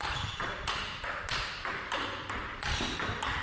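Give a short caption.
Table tennis rally.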